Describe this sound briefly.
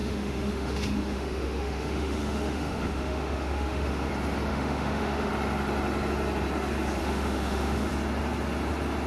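Doosan wheeled excavator's diesel engine running steadily while the bucket digs into the soil.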